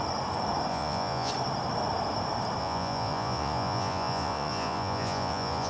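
Crickets trilling steadily over a constant background rush, with a couple of faint sharp clicks.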